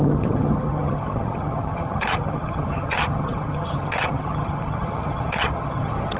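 Canon EOS 60D DSLR shutter firing single frames: four crisp clicks about a second apart, a fainter one near the end, over a low outdoor background.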